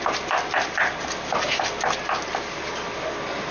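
A wooden spoon tapping against a glass mixing bowl as it breaks up raw ground beef: about ten short, sharp knocks over about two and a half seconds.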